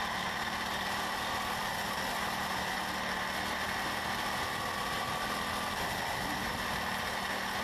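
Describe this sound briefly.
Quarter midget race car's small single-cylinder engine running steadily at speed, heard from on board the car.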